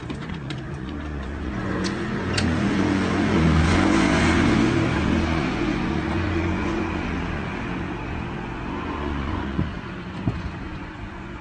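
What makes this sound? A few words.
vehicle engine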